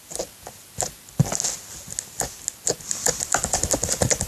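Homemade slime being poked with fingers: scattered soft sticky clicks and pops, thickening into a quick run of clicks in the second half.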